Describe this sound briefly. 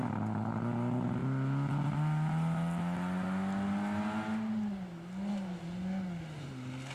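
Rally hatchbacks, a Citroën C2, a Peugeot 205 and a Renault Clio, passing one after another at racing speed.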